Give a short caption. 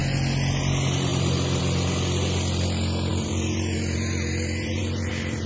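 A motor vehicle engine running at a steady pitch and passing by, with a hiss of wind and surf behind it.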